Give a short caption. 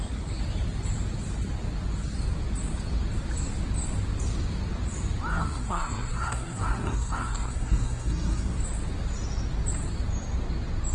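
Outdoor ambience: a steady low rumble with small high chirps repeating throughout.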